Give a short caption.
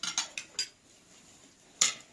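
Metal spoons clinking and scraping against plates and a serving dish during a meal.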